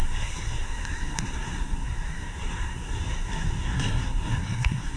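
Wind rushing over the microphone of a camera riding along on a road bike, a steady low rumble. Two sharp clicks stand out, about one and a half seconds in and near the end.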